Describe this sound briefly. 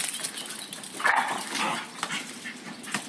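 Lakeland terrier barking now and then in short bursts while playing with a ball on block paving, amid many small knocks and scuffs of the ball and its claws on the paving.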